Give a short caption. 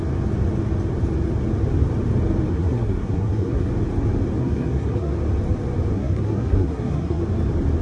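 Steady low rumble of a bus's engine and tyres, heard from inside the moving bus.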